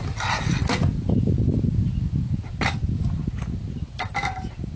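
Metal camp cookware and a gas canister being handled on a table: several clinks and knocks, with a sharp click about three seconds in and a short ringing clatter a little after four seconds. A steady low rumble runs underneath.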